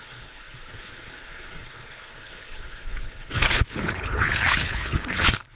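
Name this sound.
river rapids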